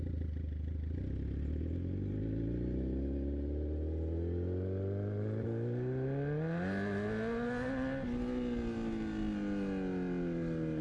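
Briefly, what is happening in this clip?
Sport bike's straight-piped exhaust, very loud.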